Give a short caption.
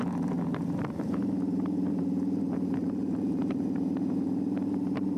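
Cruiser motorcycle engine running on the road, heard from the bike's own handlebars.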